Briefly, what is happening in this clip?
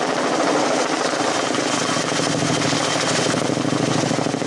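Helicopter hovering close overhead under load, lifting a log with a root wad on a long line; its rotor and engine noise is loud and steady.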